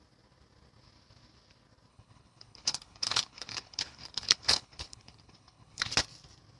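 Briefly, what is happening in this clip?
Scattered bursts of crinkling and clicking from aluminium foil and a metal baking tray being handled while cheese is laid on the vegetable slices.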